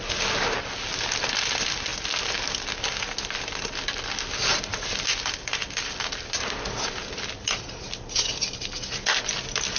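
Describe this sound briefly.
Yellow-dyed gym chalk pebbles and powder squeezed and crushed by hand: a continuous, irregular crunching and crackling with the odd sharper crack.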